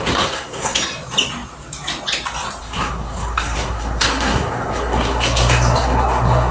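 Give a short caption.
Caged finches, a goldfinch mule among them, giving short high chirps among many sharp clicks.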